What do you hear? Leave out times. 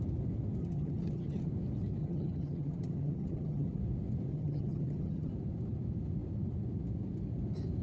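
Jet airliner cabin noise while climbing just after takeoff: a steady, loud roar of the engines and rushing air, heaviest in the low pitches, with a few faint clicks.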